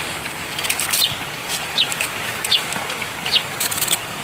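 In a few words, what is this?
bird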